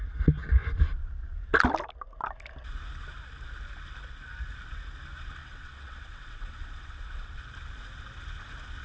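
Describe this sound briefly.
Motorboat under way.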